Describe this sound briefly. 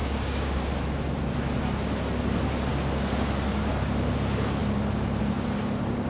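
Motorboat engines running steadily with a low hum as boats pass at speed, with the rush of their wakes and wind buffeting the microphone.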